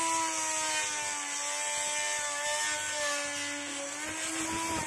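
Electric mini grinder fitted with a small circular saw blade, its motor whining as the blade cuts into plywood. The pitch sags slowly under the load, then rises again near the end.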